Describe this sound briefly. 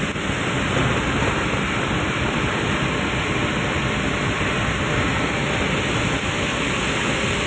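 Steady running noise of a dumper truck driving along a road, heard from inside the cab: engine and road noise blended into an even, unbroken rush.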